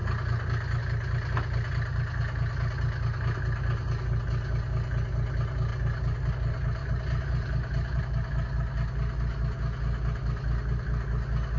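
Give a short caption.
Mercedes G W460 300 TD turbodiesel engine idling steadily, an even, rapid low pulse.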